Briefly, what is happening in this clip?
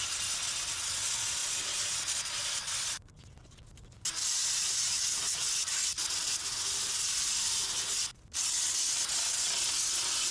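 Wire cup brush spun by a cordless drill, scouring old paint off a street light's metal housing.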